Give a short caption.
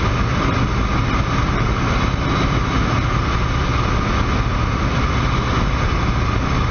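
WACO YMF-5 biplane's Jacobs R-755 seven-cylinder radial engine and propeller running steadily in cruise flight. It is heard from the open cockpit with wind rushing past.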